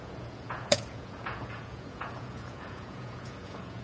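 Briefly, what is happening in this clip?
A few scattered sharp clicks and knocks of hand work over a low steady hum.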